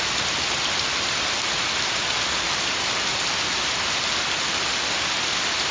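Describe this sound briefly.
Steady rain falling: an even hiss with faint scattered drop ticks.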